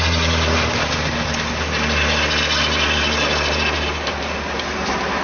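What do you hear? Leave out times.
A motor vehicle's engine passing close by, as a steady low hum over road and crowd noise.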